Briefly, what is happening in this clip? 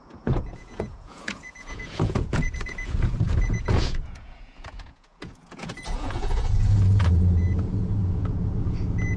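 Nissan Titan pickup being got into and driven off.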